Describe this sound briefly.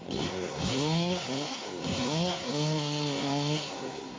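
Large two-stroke chainsaw idling steadily.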